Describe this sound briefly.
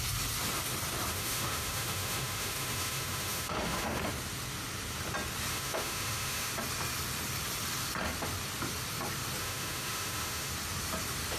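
A frying pan sizzling on a gas burner under a steady hiss, with scattered knocks and clatters from a spatula and utensils against the pan.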